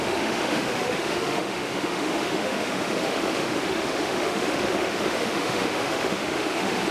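Mountain stream rushing over boulders in a small rapid: a loud, steady noise of white water.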